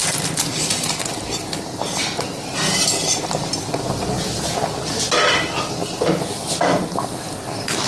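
A metal spoon clinking and scraping against a cooking pot as fried potatoes are added to a simmering chickpea curry and stirred in. There are several sharp knocks; the loudest comes about four and a half seconds in.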